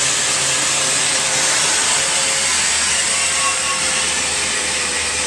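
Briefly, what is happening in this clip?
Electric angle grinder stripping rust and paint from the steel inside of an armoured recovery vehicle's hull: a steady grinding hiss over a motor whine.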